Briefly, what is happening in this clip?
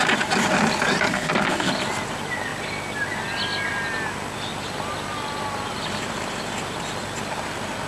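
Common swifts moving about inside a wooden nest box, their wings and claws scrabbling against the boards and the dry nest material. Scattered light taps early on.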